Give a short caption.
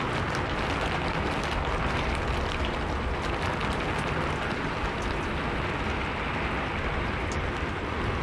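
Steady rain falling, an even hiss dotted with the ticks of individual drops striking, a few of them louder than the rest.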